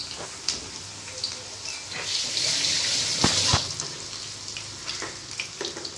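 Batter-coated egg bajjis deep-frying in hot oil in a wok: a steady sizzle with scattered crackles. About two seconds in, the sizzle swells into a louder hiss for about a second and a half, with two sharp clicks near its end as a spoon works among the bajjis.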